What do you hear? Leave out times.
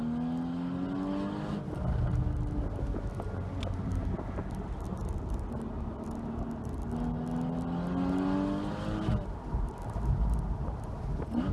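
Porsche Boxster 981 GTS flat-six engine pulling hard.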